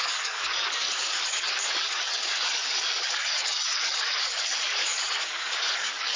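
Steady rushing hiss of sliding down a slope on soft, slow spring snow, with wind rushing over the camera microphone.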